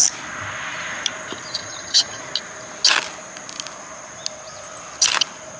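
Ferrocerium fire-starter rod scraped hard with the edge of a steel multitool striker: four sharp scrapes a second or two apart, with a few lighter ones between, throwing sparks onto tissue tinder.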